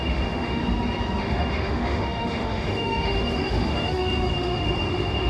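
Low-floor electric tram rolling past at close range: the rumble of wheels on rail, with a steady high-pitched whine running over it.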